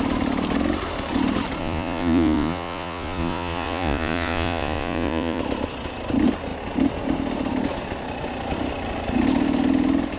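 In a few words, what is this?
dirt bike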